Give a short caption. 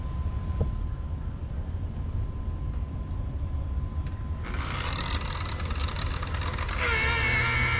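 Makita rotary polisher.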